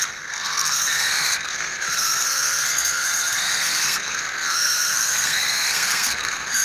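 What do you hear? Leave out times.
Loud, high-pitched whine of a radio-controlled late model race car's motor and gears, heard from on board the car. The pitch rises and falls with the throttle, with several brief dips.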